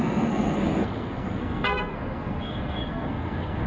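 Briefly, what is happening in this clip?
Steady city street traffic, cars and buses running past.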